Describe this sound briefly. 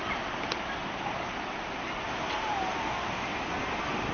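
Steady rushing noise of floodwater running over a flooded road, with wind rumbling on the microphone.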